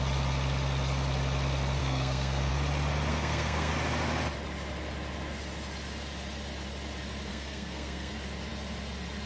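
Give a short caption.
The sawmill's stationary engine running fast.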